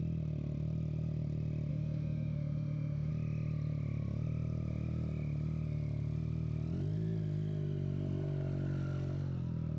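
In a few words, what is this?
motorcycle engine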